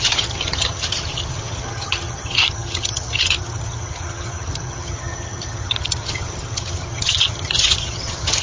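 Scattered crackles and sharp clicks of dry leaf litter and twigs stirred by macaques moving about, with a cluster of louder clicks about three-quarters of the way through, over a low steady rumble.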